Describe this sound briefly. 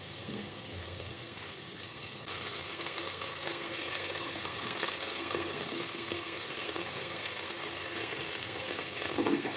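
Sliced onions frying in hot oil in an aluminium pot.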